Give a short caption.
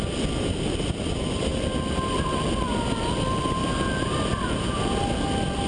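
Cessna 172 in flight heard from a camera mounted outside on the wing: a steady, loud rush of wind over the camera with the engine and propeller drone beneath, and faint wavering tones above it.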